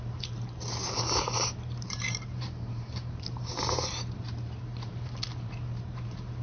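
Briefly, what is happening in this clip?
Close-up eating sounds of someone eating instant ramen with chopsticks: wet chewing and small clicks, with three longer slurps of noodles spread through. A steady low hum runs underneath.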